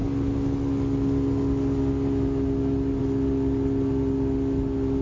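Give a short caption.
Speedboat engine running steadily under way, with a hum of wind and water.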